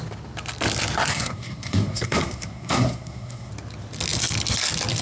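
Trading-card packaging being torn open: a Panini Select box and its foil pack wrapper crinkling and tearing in several short bursts, with a longer, louder run of tearing near the end.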